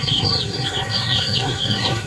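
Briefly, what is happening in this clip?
Chicks peeping without pause in short, high, downward-sliding chirps.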